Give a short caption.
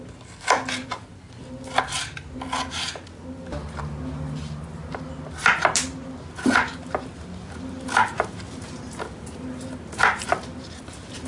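Kitchen knife cutting raw potatoes and carrots on a wooden cutting board.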